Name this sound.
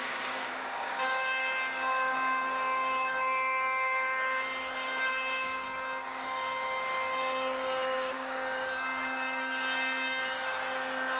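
router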